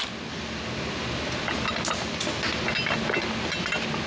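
Scattered light clicks and clinks of small metal fasteners and hand tools being handled on an engine, thickest in the second half, over a steady low hum.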